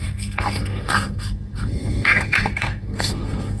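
Handling noise from a clear plastic cartridge case as a CC-40 ROM cartridge is pushed into it and the hinged lid is shut: a handful of small plastic clicks and scrapes, sharpest about two and a half seconds in.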